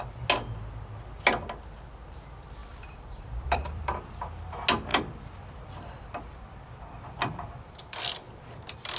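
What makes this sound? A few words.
ratchet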